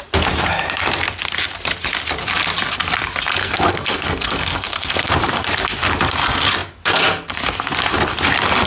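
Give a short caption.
Plastic bag of dried reindeer rib dog treats crinkling and rustling as it is handled and opened.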